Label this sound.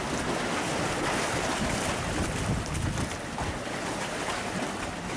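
boat engine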